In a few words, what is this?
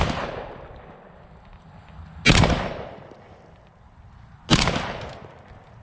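shotgun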